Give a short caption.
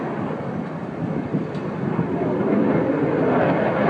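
Rumble of a freight train's hopper cars rolling away on the rails past a grade crossing, a steady noise of wheels on track that rises and falls a couple of times.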